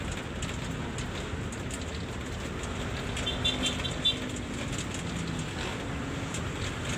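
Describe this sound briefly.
Bus in motion.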